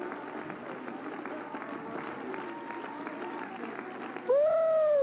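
Congregation rejoicing aloud: many overlapping voices calling out over hand clapping, with one loud held shout that rises and falls in pitch about four and a half seconds in.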